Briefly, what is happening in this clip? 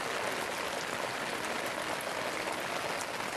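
Heavy rain, with water streaming and dripping off the edge of a thatched roof and splashing onto the ground: a dense, steady hiss with a few faint ticks of single drops.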